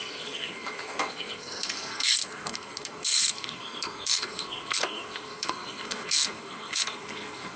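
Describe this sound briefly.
Hand ratchet and tools clicking on metal as the pressure-hose fitting is tightened onto a power steering pump. A few clicks come early.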